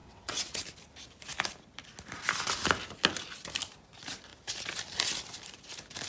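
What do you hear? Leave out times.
Banknotes rustling and crinkling as a stack of Jamaican dollar notes is handled and counted by hand.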